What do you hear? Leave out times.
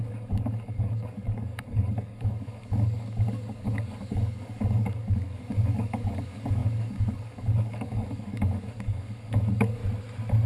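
Bicycle with a flat rear tyre being wheeled over wet pavement, picked up through a handlebar-mounted GoPro Hero 2 in its housing: a steady low rumble with an uneven, rapidly changing level and many small knocks and rattles.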